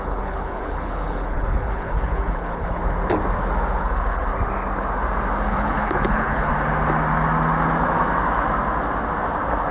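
First TransPennine Express Class 185 diesel multiple unit approaching along the platform, its diesel engine and running gear giving a steady rumble with an engine tone that rises slightly. Two sharp clicks sound about three seconds apart.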